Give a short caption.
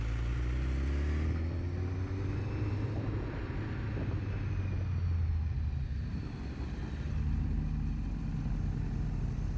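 BMW HP4's inline-four engine running steadily.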